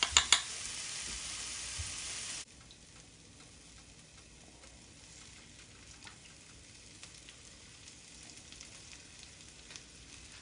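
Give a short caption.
Chopped onion sizzling as it dry-fries in its own moisture.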